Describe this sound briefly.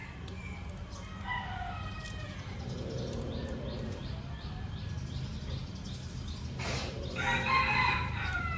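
Animal calls.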